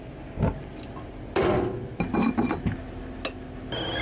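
A few sharp clinks and clanks from the gas stove and cookware as a burner is lit, then near the end a stovetop whistling kettle starts to whistle, a loud steady high tone: the water has come to the boil.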